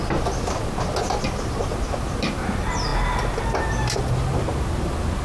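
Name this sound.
chicken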